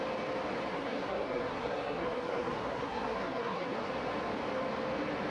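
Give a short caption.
Steady hum and whir from the electrical and ventilation equipment of Taiwan Railways stainless-steel electric commuter trains at the platform, with a constant mid-pitched tone running through it.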